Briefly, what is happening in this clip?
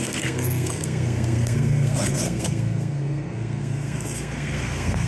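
Cardboard shipping box being handled and shifted on a glass counter: a few scrapes and light clicks.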